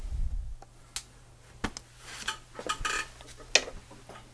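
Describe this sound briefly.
Small clicks, taps and clatter of a laptop and tools being handled on a workbench.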